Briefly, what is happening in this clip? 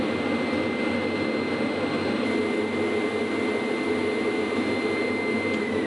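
AXYZ CNC router running: a steady high whine over a loud, even rushing machine noise.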